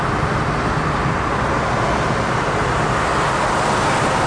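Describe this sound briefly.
Car engine and tyre noise heard from inside a moving car, running steadily.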